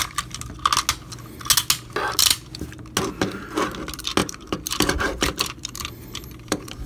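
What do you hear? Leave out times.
Plastic parts of a leader-class Megatron Transformers action figure clicking and clacking as it is handled and transformed from tank to robot mode, many sharp clicks in quick, irregular succession.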